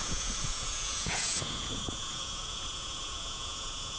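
Dental air syringe blowing air: a high hiss that fades over the first second, then a short, louder blast of air about one and a half seconds in, over a steady high whine.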